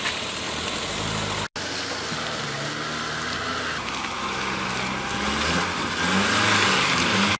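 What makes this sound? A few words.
pickup truck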